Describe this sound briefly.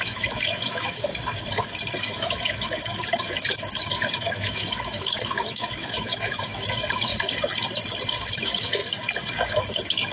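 Aquarium water trickling and splashing steadily, with fine drips, as from a filter's water return falling into the tank.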